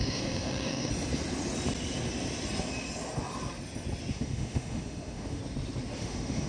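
Long freight train of container and autorack cars rolling past on the tracks: a steady rumble and clatter of steel wheels on rail.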